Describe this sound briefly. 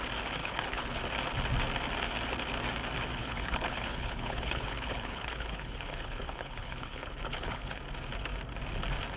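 Car driving on a wet road in rain, heard from inside the cabin: a steady mix of tyre, road and engine noise with rain on the car.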